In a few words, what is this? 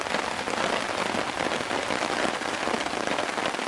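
rain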